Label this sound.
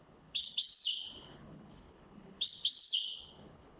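goldfinch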